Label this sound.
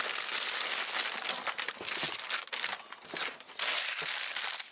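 plastic bag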